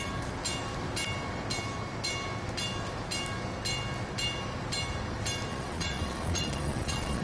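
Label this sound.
bell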